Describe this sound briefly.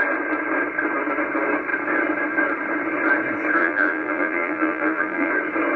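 Received 10-metre FM repeater audio from a Kenwood HF transceiver's speaker.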